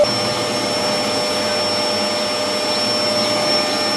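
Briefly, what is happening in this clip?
Bee vacuum's motor running steadily with a steady whine while its hose sucks honey bees off a swarm cluster.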